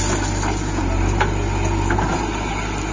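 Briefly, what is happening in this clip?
JCB 3DX backhoe loader's diesel engine running steadily under hydraulic load as the backhoe digs and swings. Soil and clods pour from the bucket into a steel tractor trolley, making several louder rough stretches.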